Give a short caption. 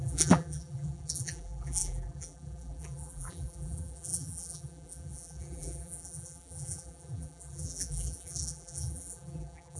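A person biting and chewing crispy fried food close to the microphone.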